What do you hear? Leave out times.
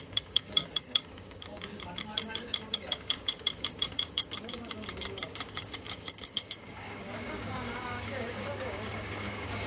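Metal lathe work.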